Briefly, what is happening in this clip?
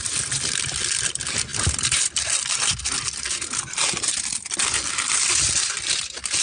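Aluminium foil chocolate-bar wrapper crinkling and tearing as it is peeled open by hand.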